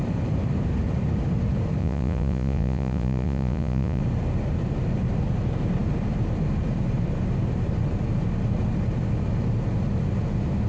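Steady low drone of a Scania R440 truck's engine and tyres on the road, heard inside the cab while cruising at highway speed.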